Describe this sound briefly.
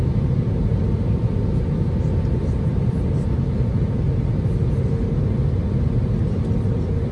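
Steady cabin noise inside an Airbus A319 on approach, heard from a seat beside the wing: a deep rumble from the engines and airflow, with a faint steady hum over it.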